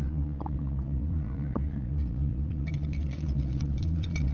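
1968 Dodge D300 tow truck's engine idling steadily, with light metal clinks and jangles of the tow hooks and chain being handled from about three seconds in.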